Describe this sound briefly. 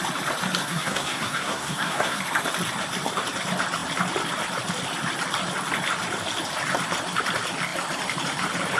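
A stream running steadily: a constant, even rush of flowing water.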